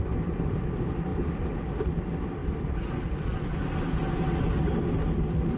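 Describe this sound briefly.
Steady rush of wind on the microphone and road rumble from a bicycle racing in a criterium, with a few sharp clicks.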